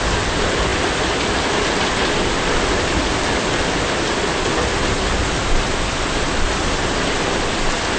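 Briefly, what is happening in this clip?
Medium-intensity rain falling steadily, an even hiss of many drops.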